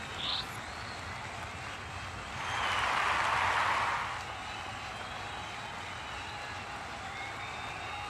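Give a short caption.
Football stadium crowd ambience from a match broadcast: a steady din of the crowd.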